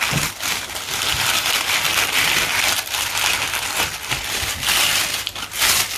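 Thin tissue paper wrapping crinkling and rustling as it is unfolded by hand, a continuous run of small crackles.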